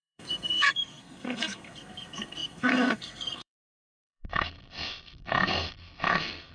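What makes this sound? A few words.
warthog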